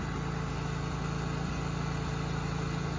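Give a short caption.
Briggs & Stratton Intek V-twin riding-mower engine running steadily with an even hum, fitted with a new fuel pump and no longer running rich.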